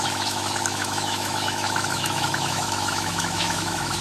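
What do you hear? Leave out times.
Small water pump running with a steady low hum, with water pouring and trickling into a tarpaulin crayfish tank.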